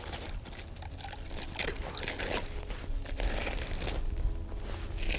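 Slush and broken ice crunching and crackling in an ice-fishing hole as a gloved hand works through it, in irregular bursts.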